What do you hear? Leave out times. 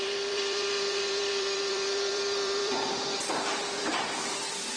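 Injection moulding machine cycling a plastic bucket mould: a steady whine with hiss while the mould is held shut.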